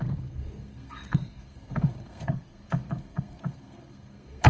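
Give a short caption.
Meat cleaver chopping a roasted whole chicken on a wooden cutting board: a series of irregular sharp chops.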